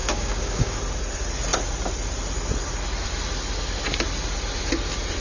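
A car door being opened by hand: a few light clicks of the handle and latch, the sharpest about five seconds in, over a steady low hum.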